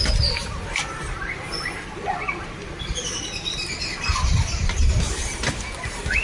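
Small birds chirping in short, scattered high calls, with a few sharp clicks and bursts of low rumble.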